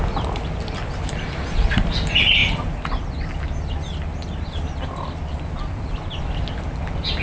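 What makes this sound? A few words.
animal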